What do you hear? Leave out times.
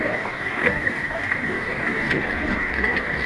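Steady underwater bubbling and gurgling water, with many small pops.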